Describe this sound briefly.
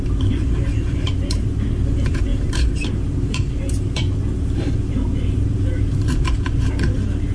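A knife and fork clicking and scraping against a ceramic plate while cooked liver is sliced, in many short irregular clinks. A steady low hum runs underneath.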